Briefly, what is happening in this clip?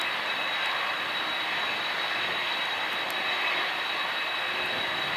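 Boeing 747-400's four General Electric CF6 turbofans running at low power, a steady jet noise with a high whine.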